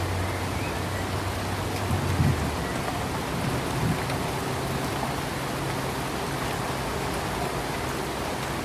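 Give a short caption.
Steady rain-like hiss of pink noise from an immersive audio-visual installation's soundtrack.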